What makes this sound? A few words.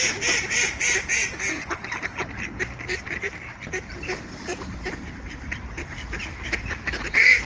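duck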